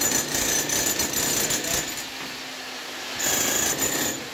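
A power tool running with a harsh buzzing whine, loud for the first two seconds, dropping away, then coming back briefly near the end.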